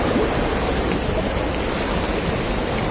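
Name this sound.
waves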